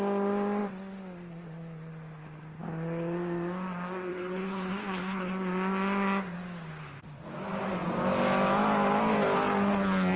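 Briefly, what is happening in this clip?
Several rally cars' engines running hard at high revs as the cars pass one after another.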